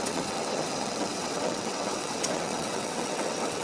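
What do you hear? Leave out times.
An engine running steadily.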